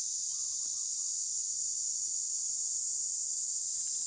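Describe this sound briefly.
Steady high-pitched drone of forest insects.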